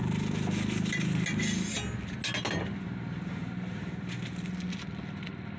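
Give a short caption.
Knife cutting through foil-wrapped burgers on a flat iron griddle: sharp knocks and scrapes of the blade on the metal with crinkling foil, over a steady hiss.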